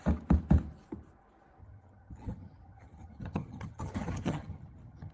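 Cardboard box tapped a few times, then a cat's paw scraping and scrabbling at the cardboard around the box's slot.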